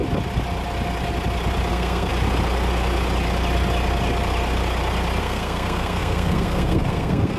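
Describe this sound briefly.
Diesel engine of a 2008 Caterpillar 972H wheel loader running at low, idle-like revs as the machine is manoeuvred slowly. A steady high whine sits over the deep engine rumble.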